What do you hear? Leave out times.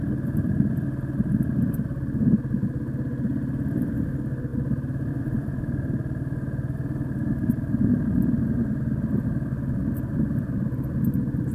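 A 125cc motorcycle engine running as it is ridden slowly in first gear, its pitch rising and falling with uneven throttle.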